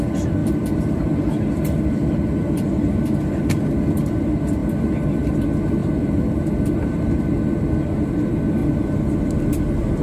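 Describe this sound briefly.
Steady cabin noise inside a Boeing 737-800's economy cabin, with a few faint clicks.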